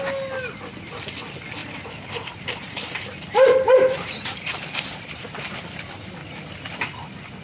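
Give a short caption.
Doberman giving short, sharp yelping cries, singly and in pairs, several times over, while the dogs are tied in mating. Faint bird chirps are in the background.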